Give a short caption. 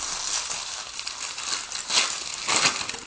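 Foil trading-card packs being torn open and the cards inside handled.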